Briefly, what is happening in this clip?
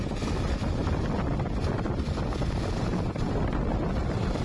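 Steady wind buffeting the microphone over the engine and road noise of an open-sided passenger vehicle driving along a concrete road.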